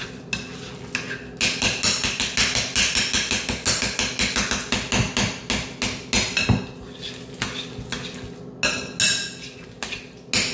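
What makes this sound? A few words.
utensil and bowl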